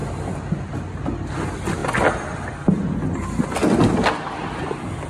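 Firefighter in turnout gear and an SCBA air pack crawling through a wooden entanglement prop: gear and air bottle scraping and rustling against the wood and wires, with a sharp knock about two and a half seconds in.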